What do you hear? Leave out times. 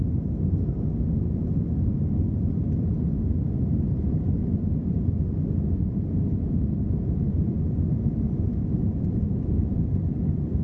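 Cabin noise inside an Airbus airliner climbing just after takeoff: the jet engines and rushing air make a steady, deep, unbroken rumble, heard from a window seat over the wing.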